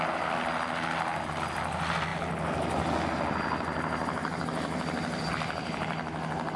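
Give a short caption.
AutoGyro Cavalon gyroplane in flight, its Rotax 915 iS turbocharged four-cylinder engine and pusher propeller running steadily. The low engine tone fades and swells again as the gyroplane turns and passes.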